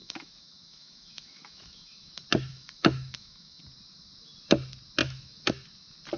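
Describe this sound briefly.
Machete chopping through bamboo on a log: sharp chops, often in quick runs of two to five strokes. Under the chops runs a steady high buzz of forest insects. A short rustling noise comes before the chopping starts.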